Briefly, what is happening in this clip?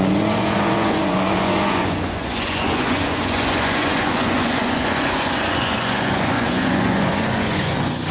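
Rear-wheel-drive race cars' engines revving hard on an ice track, their pitch rising and falling over and over as the drivers accelerate and lift off through the turns.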